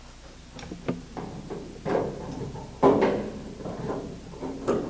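Clecos being set with cleco pliers into the holes of the elevator connect and aluminum elevator: a series of separate metal clicks and clacks, the loudest about three seconds in.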